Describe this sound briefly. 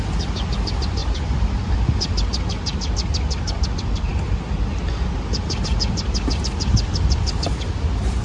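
A small bird singing in the background, a trill of rapid repeated high notes heard in several runs, over a steady low background rumble.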